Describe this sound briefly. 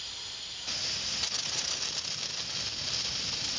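Steam hissing steadily from the pressure-release valve of an Afghan Kazan pressure cooker heating over a campfire: the sign that pressure has built up inside and the valves are working.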